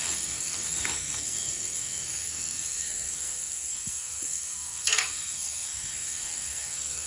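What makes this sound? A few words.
electric device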